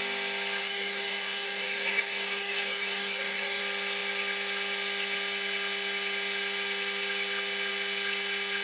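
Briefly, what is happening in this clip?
Metal lathe running steadily with a constant hum of several steady tones while a facing cut is taken across the silver-soldered flange face of a brass axle pump body.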